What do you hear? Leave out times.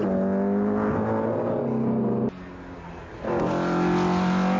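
Opel Kadett C rally car's engine accelerating hard from a standing start, the revs climbing and dropping at each gear change.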